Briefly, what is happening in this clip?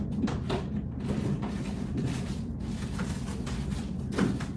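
Rummaging through things: scattered small clicks, knocks and rustles of objects being moved and handled.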